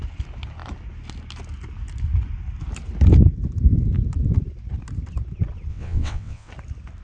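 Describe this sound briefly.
A saddled paint horse being led on dirt: scattered hoof steps and footsteps with irregular knocks, under a steady low rumble that surges loudly a few times.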